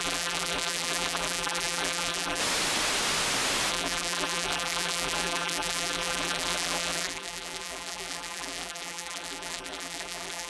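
Steady hiss of a TL062 JFET-input op amp's amplified noise in a test circuit, a very noisy part not recommended for audio. It drops suddenly to a softer level about seven seconds in and carries on steadily.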